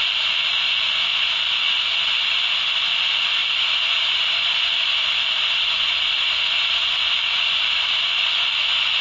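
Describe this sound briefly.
Cheap walkie-talkie's superregenerative receiver putting out a steady rushing hiss through its small speaker, the noise such a receiver makes when no transmission is coming through.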